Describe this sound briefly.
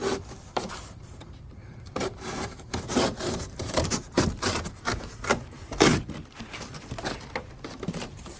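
Corrugated cardboard box being cut open with a box cutter: a run of short, irregular cutting strokes.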